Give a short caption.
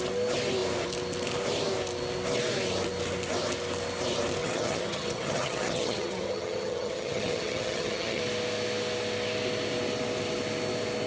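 Vacuum cleaner with a crevice tool running steadily on carpet.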